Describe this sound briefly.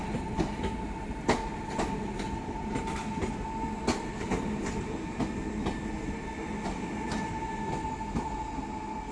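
Electric multiple unit pulling out of the station: a steady motor whine with two held tones, over scattered clicks and knocks from the wheels running over rail joints.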